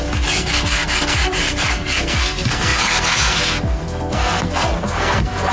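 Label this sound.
brush scrubbing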